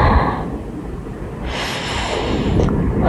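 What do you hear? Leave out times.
A child taking slow, deep mindful breaths close to the microphone: three long, airy breath sounds.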